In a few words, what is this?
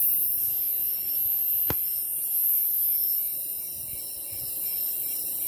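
crickets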